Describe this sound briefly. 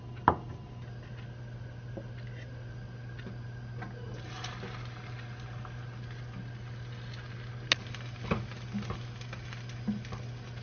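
Chef's knife chopping Korean zucchini into thin matchsticks on a wooden cutting board.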